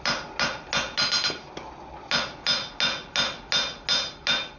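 Blacksmith's hand hammer striking a hot steel bar on an anvil, about three blows a second, each with a metallic ring. There is a short pause about two seconds in before the hammering resumes.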